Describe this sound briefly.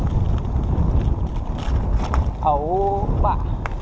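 Wind buffeting the microphone of a camera on a moving mountain bike, with tyre noise on a dirt road.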